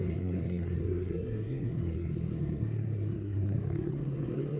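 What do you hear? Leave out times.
Yamaha Vixion R's single-cylinder 155 cc engine running under way at moderate speed, its note rising and falling several times as the throttle is worked.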